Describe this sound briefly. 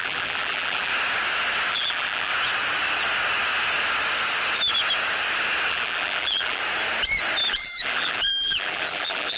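Bald eagles calling.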